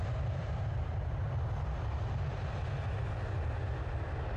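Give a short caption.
An Airbus A320's twin IAE V2500 turbofans at takeoff thrust during the takeoff roll and climb-out. A high fan whine rides over a low rumble as the jet passes.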